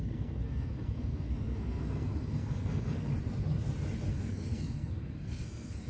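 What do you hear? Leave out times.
Double-stack container train's well cars rolling past close by.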